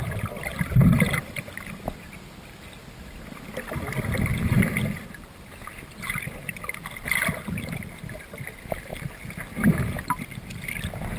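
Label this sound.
water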